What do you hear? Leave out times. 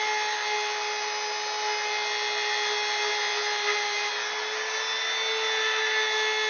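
Handheld rotary tool running at a steady speed and pitch. Its compound-charged polishing point buffs the inside of a sewing-machine bobbin-case tension spring under very light pressure.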